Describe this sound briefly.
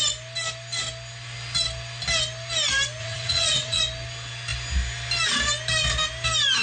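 High-speed rotary carving tool with a small cutter bit.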